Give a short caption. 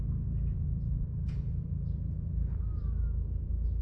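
An engine idling: a steady low rumble with a droning hum. Faint short high chirps come and go over it.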